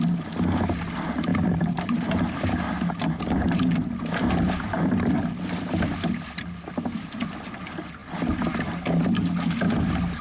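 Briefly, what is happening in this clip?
Water splashing and rushing against a Hobie 16 catamaran's hull as it sails through waves: a steady wash that swells and dips with the chop.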